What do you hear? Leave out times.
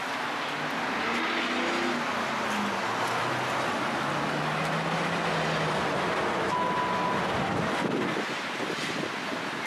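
Road traffic.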